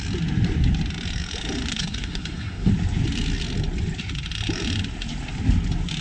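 Fishing reel's gears and ratchet turning and clicking under the pull of a big striped bass on the line, with wind noise on the microphone.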